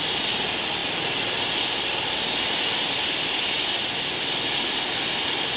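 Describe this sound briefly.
Airbus H135 helicopter's twin turbine engines running on the ground during start-up, a steady high turbine whine with the main rotor turning. The level holds even, with no rise or fall.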